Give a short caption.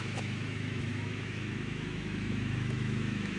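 A small engine running steadily.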